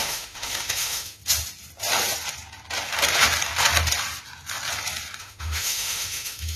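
A large sheet of baking paper rustling and crinkling in irregular bursts as gloved hands spread it out and smooth it flat over aluminium foil.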